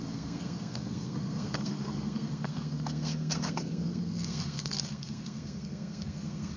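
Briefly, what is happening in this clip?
A low, steady engine hum with scattered light clicks over it.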